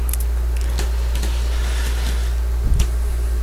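A few scattered computer keyboard keystrokes, isolated clicks about a second apart, over a steady low electrical hum.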